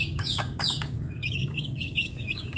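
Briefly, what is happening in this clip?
Young chicks peeping continuously, many short high falling calls overlapping, with a few sharp taps and a low steady hum underneath.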